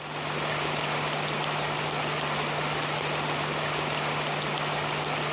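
Steady hiss of flowing river water, with scattered sharp little clicks and a low steady hum beneath.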